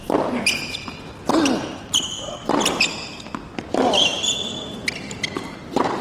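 Tennis rally on a hard court: about six sharp racket-on-ball hits, roughly one every second and a bit, with high squeaks of tennis shoes on the court between the shots.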